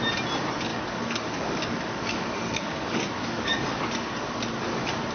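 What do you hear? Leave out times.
Ice cream production-line machinery running: a steady mechanical din with frequent uneven clicks and short, high chirps.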